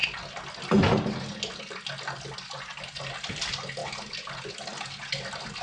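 A thin stream of backed-up waste water trickling steadily from an opened cleanout on a blocked, fat-clogged drain pipe into a half-full plastic tub. A sharp clunk about a second in is the loudest sound.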